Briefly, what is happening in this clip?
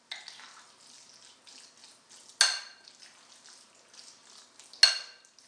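A spoon mixing chicken salad in a glass bowl, clinking against the bowl's side now and then.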